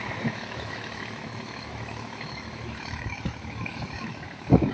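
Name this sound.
engine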